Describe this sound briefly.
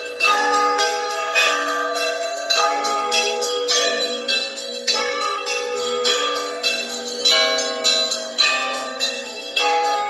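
Russian Orthodox church bells rung by hand from a bell tower (zvon). Quick rhythmic strikes on the smaller bells ring over the long, sustained hum of the larger bells.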